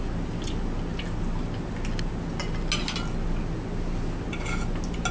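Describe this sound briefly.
Forks clicking and scraping against dinner plates while eating, in scattered light taps.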